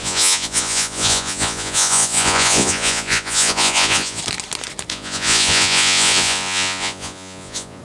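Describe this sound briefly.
A ceramic mug knocked down onto a counter top.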